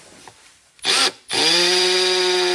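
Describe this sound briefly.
Milwaukee Fuel compact cordless drill running while drilling pilot holes in the subwoofer's amplifier panel. A short burst comes first.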